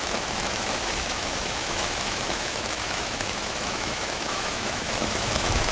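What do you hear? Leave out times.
Heavy rain falling steadily, a dense even hiss of drops.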